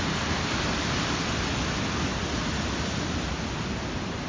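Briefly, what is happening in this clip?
Ocean surf breaking and washing over rocks below a cliff.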